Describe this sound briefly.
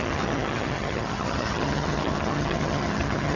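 Small waves lapping and washing over a rocky, pebbled lakeshore, a steady wash of water with a few faint clicks.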